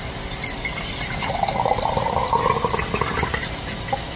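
Water poured from a plastic pitcher into the aluminium base of a stovetop moka pot: a faint trickle that fills out about a second in, then thins to drips near the end.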